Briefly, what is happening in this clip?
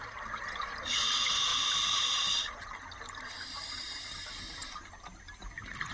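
Scuba diver breathing through a regulator underwater.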